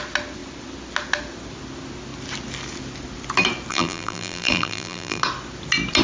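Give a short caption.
Plastic TDS meter clinking and tapping against a glass mason jar as it is dipped and stirred in the water.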